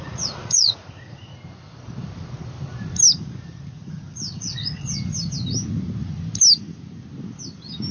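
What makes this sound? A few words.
white-eye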